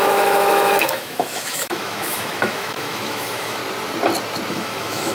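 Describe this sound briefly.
Bench drill press running, its wide bit boring into a wooden disc: a steady motor hum under the rasp of cutting wood.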